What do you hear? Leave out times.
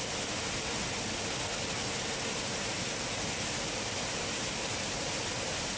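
Small waterfall pouring into a rock pool: a steady rush of falling water.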